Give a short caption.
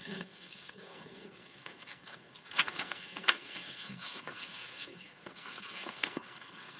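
Origami paper being folded and creased by hand: scattered faint rustles and crinkles, with a few sharper crackles as the sheet is flipped and pressed flat.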